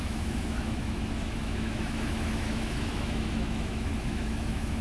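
Seoul city bus running, heard from inside the passenger cabin: a steady low rumble with a constant hum and no sudden knocks or changes.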